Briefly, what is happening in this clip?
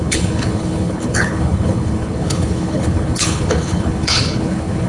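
A baby eating chocolate spread by hand from a glass jar: a few sparse, irregular sharp clicks and taps of hands, fingers and mouth, over a faint steady low hum.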